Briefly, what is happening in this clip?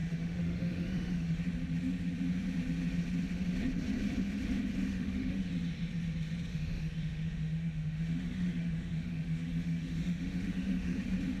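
Wind rushing over an action camera's microphone while skiing downhill, with skis running on packed snow. A low droning hum steps slowly up and down in pitch throughout.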